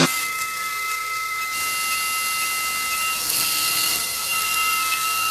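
Haas UMC 750 SS five-axis CNC mill running with flood coolant spraying. A louder, lower cutting noise stops abruptly just after the start, leaving a steady high-pitched whine of several tones over the hiss of the coolant. One of the whine's tones slides and drops out near the end.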